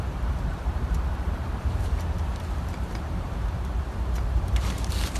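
Steady low rumble with light clicks and a short scraping rustle about five seconds in, from hands working a timing belt onto the cam sprocket of a Toyota Camry 2.2L engine that is not running.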